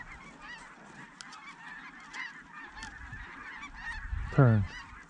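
A chorus of snow geese calling, many overlapping high honks, with two loud honks falling in pitch about a second apart near the end.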